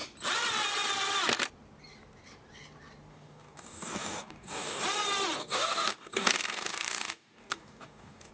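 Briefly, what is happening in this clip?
A cordless driver runs in spurts as it drives wood screws into pine boards.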